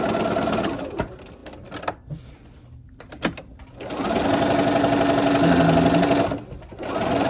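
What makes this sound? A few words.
sewing machine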